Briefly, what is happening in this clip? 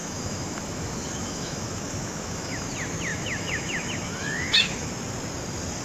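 Red-capped cardinal singing.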